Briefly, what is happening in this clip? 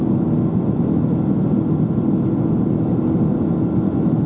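Steady cabin noise of a Boeing 777-200 in its climb after takeoff, heard from a window seat beside the turbofan engine: an even low rumble with a constant hum running through it.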